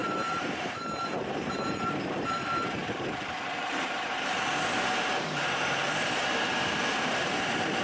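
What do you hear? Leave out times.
Hyster H4.0FT diesel forklift.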